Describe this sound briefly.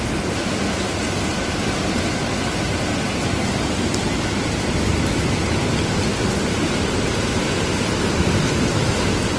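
Heavy rain falling, a steady hiss.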